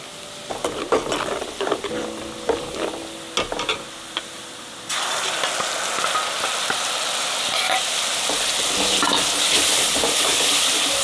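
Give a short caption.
A metal ladle scrapes and stirs onions frying in oil in an aluminium pot.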